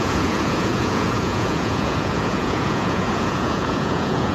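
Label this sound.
river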